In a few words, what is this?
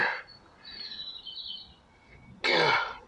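breathing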